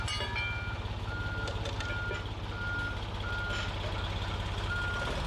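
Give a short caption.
Boom truck's engine running steadily.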